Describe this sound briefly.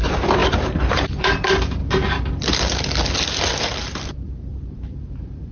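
Packaging being handled.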